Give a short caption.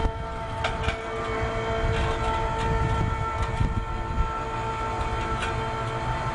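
Scaffold crane's electric hoist running as it lifts a pallet of bricks in a pallet lifter.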